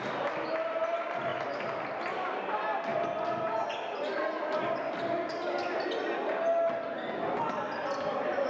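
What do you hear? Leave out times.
Indoor basketball game sound in a large gym: a basketball bouncing on the hardwood court amid the steady chatter and calls of many spectators and players, echoing in the hall.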